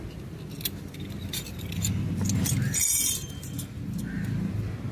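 Stainless steel spoon and tumbler clinking as a small steel cup is handled: a few light clicks and one louder metallic clink that rings briefly about three seconds in, over a steady low background rumble.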